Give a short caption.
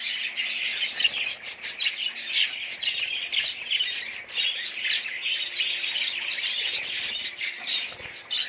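A flock of budgerigars chattering, a dense, unbroken mix of high chirps, warbles and squawks.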